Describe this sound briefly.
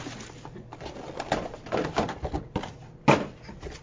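Cardboard trading-card boxes being handled and set down on a table: a few light knocks with some rustling.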